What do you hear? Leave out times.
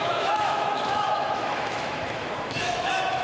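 Indistinct voices of volleyball players calling and talking in a large gym, with repeated sharp smacks of the volleyball being hit and bouncing on the hardwood floor.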